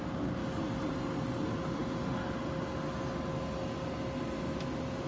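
Steady hum with a constant whine inside the cockpit of an Embraer Legacy 600 business jet on the ground, its auxiliary power unit running and supplying electrical power.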